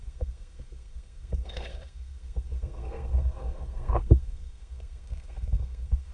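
Underwater sound heard through a GoPro's waterproof housing: a low, muffled rumble with scattered clicks and knocks. A rustling scrape comes near two seconds and again from about three seconds, and one sharp knock just after four seconds, as the housing is jostled against seaweed and the bottom.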